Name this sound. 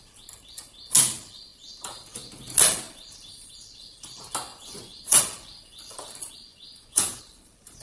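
knitting machine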